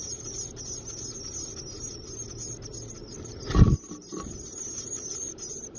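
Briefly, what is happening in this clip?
Black-capped chickadee nestlings begging.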